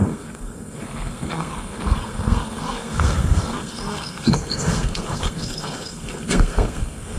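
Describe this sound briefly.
Insects chirping in short, high repeated trills over a low outdoor hiss.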